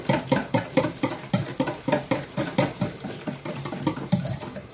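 Wire hand whisk beating a thin liquid batter in a stainless steel bowl: faint, quick, even strokes, about four to five a second, with the wires clicking against the metal.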